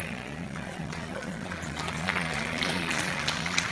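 Hoofbeats of a ridden horse moving over the arena's dirt surface, growing louder in the second half as the horse comes closer, over a steady low hum.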